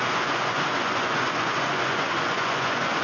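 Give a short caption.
Heavy rain pouring down in a steady, even hiss, with no thunder.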